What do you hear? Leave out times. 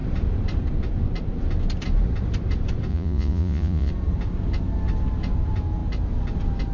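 Mercedes Actros truck heard from inside the cab at motorway speed: a steady low rumble of diesel engine and tyre noise.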